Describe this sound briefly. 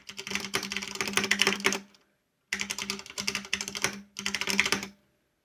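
Fast typing on an iKBC W200 wireless mechanical keyboard with Cherry MX Red switches: rapid runs of keystroke clicks and clacks, broken by a few brief pauses.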